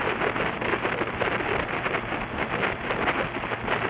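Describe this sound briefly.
Wind rushing and buffeting over the microphone of a motorcycle-mounted camera at road speed, over a steady low engine hum.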